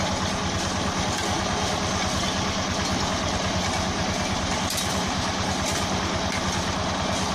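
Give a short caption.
Small single-cylinder diesel engine on a mobile egg-laying brick machine, running steadily with a few sharp metal clanks.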